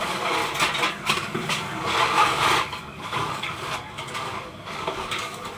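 A screwdriver turning a screw in the red plastic head of an electric immersion water heater to open it: irregular scraping and creaking of metal on plastic, with small clicks.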